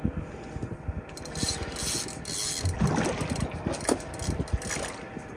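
Large spinning reel cranked under heavy load, its gears grinding and ratcheting, with irregular knocks and rubbing as the rod is worked against a heavy fish.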